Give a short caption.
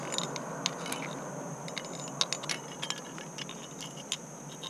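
Climbing hardware clinking: aluminium carabiners and quickdraws knocking against each other and the rock in scattered sharp clicks as a quickdraw is handled for clipping.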